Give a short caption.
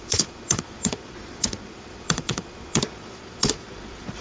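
Typing on an HP laptop keyboard.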